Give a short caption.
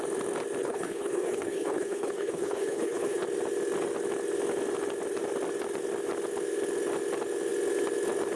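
An engine running steadily with a constant hum and a dense rapid clatter on top.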